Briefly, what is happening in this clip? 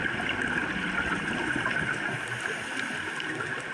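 Scuba regulator breathing heard underwater.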